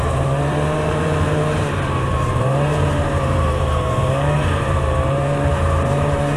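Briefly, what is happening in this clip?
Snowmobile's two-stroke engine running under way, heard from on board.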